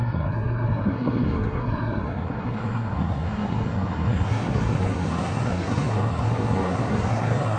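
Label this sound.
traffic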